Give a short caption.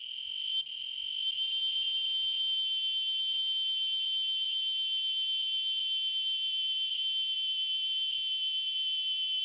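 Cicadas calling: a high, ringing buzz that swells and cuts off sharply, over and over.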